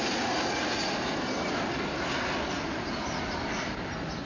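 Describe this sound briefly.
Jet airliner engines at climb power as planes pass overhead after takeoff, with a high whine that slides down in pitch on each pass.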